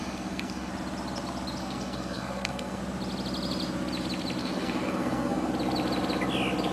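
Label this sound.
airplane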